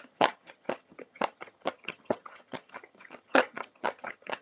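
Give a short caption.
A person chewing crunchy food close to the microphone.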